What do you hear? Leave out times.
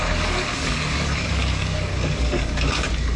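Wind buffeting the microphone as a steady low rumble over a noisy background hiss.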